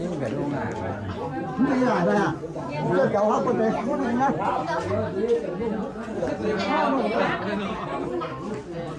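Several people talking at once in overlapping chatter.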